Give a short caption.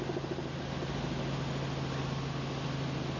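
Helicopter in cruise flight heard from inside the cabin: a loud, steady drone of engine and rotor, a strong low hum under a constant rushing noise.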